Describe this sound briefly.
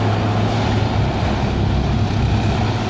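Plasser Duomatic 09-32 C track tamping machine's diesel engine running steadily with a strong low hum.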